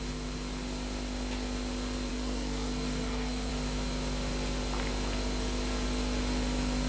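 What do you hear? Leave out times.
Steady electrical hum with an even hiss under it, slowly growing louder; no other sound stands out.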